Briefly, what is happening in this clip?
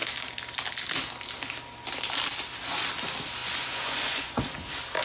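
Plastic wrapping around a Cricut Maker crinkling and rustling as it is handled.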